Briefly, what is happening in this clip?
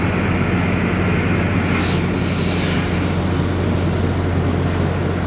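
Steady low drone of a cargo ship's machinery running while its Thomson cargo derrick is worked, with a few short metallic clanks and knocks scattered through.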